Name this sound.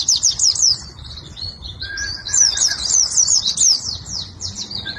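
white-eye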